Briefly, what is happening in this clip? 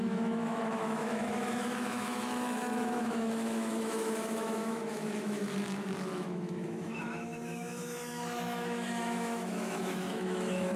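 Engines of a field of four-cylinder mini stock race cars running at speed around a dirt oval. The combined engine note rises and falls as the cars go through the turns and pass by.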